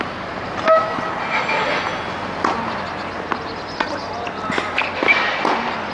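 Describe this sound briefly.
Tennis balls being struck with rackets and bouncing on the court: a string of sharp, irregularly spaced knocks, more than a dozen.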